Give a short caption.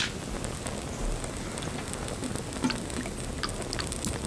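Small fire burning on a toy model car, with scattered crackles and pops.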